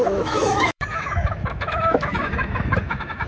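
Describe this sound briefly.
Gamefowl roosters crowing and clucking.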